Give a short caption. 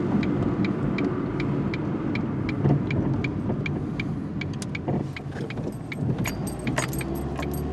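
Car driving, heard from inside the cabin: steady road and engine noise.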